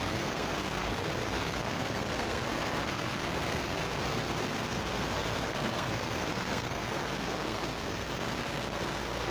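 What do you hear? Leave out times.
A steady, even rushing hiss throughout, with a few faint clicks.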